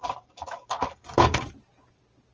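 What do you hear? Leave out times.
Paper and cardstock being handled on a cutting mat: scattered light taps and rustles.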